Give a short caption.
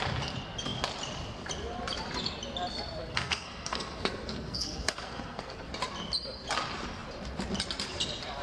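Badminton play on a gym's hardwood floor: sharp racket strokes on the shuttlecock and frequent short squeaks of sneakers.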